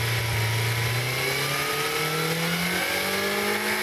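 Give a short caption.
Suzuki GSX400 Impulse inline-four on its stock muffler.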